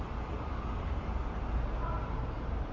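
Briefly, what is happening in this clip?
City street traffic: a steady low rumble of passing vehicles.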